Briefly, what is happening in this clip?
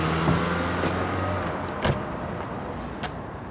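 A car driving past on the street.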